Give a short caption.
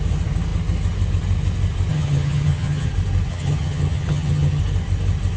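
Chevy V8 engine of a 1923 Ford Model T street rod idling steadily.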